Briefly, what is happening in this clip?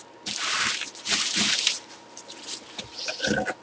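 Cardboard box flaps and bubble wrap rustling and crinkling in irregular bursts as a bubble-wrapped football helmet is pulled out of its shipping box.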